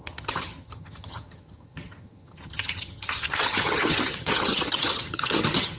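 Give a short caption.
Thin plastic piping bag crinkling and tearing as it is worked open around soft clay.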